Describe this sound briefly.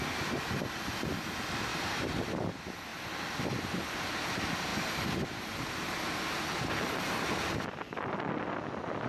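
Boeing 737-800 jet engines running during pushback by a tug: a steady loud hiss and whine with uneven low rumbles.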